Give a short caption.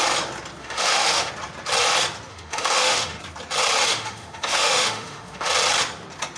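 Sawmill saw cutting through a large trembesi (rain tree) log.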